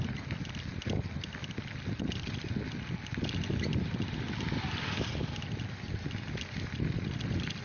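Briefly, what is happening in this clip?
Wind buffeting a moving microphone: a low, uneven rumble.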